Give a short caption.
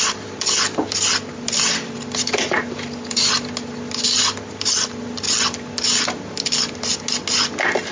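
Handheld vegetable peeler scraping down a raw carrot in quick repeated strokes.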